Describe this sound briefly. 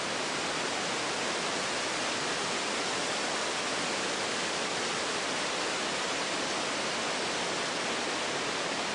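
Steady rush of falling water from a waterfall.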